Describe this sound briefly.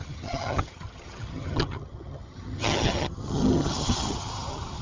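Rubber of an inflatable dinghy squeaking and rubbing.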